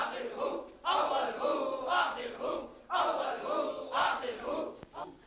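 A group of men chanting zikr together, a short devotional phrase repeated loudly and rhythmically about once a second.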